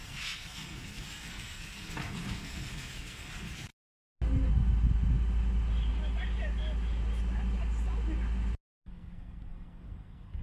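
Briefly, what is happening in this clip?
Water from a fire hose hissing steadily onto a burning patch of brush, with scattered faint crackles.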